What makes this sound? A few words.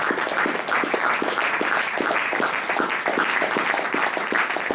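applause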